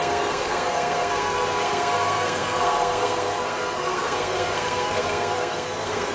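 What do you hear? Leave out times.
Grinding machine running steadily, its motor and spinning wheel giving a constant hum with a faint steady whine.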